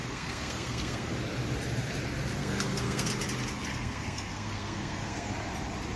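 Steady traffic noise on a wet road, with a vehicle engine running as a low, even hum.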